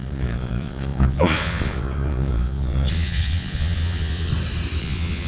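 Aerosol spray can spraying: an even hiss that starts about three seconds in and holds steady. About one and a half seconds in there is a short falling whoosh, the loudest moment, over a steady low rumble.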